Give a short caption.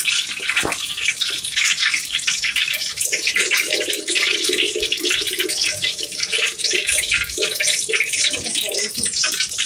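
Water running from a tap into a sink: a steady splashing hiss with scattered light knocks.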